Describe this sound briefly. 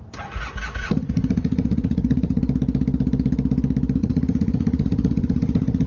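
Triumph air-cooled parallel-twin motorcycle engine being started.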